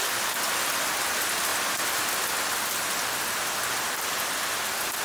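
Steady rain falling on paving and a wet tabletop, an even hiss with scattered close drops ticking.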